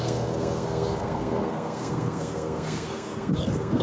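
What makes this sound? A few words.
swallow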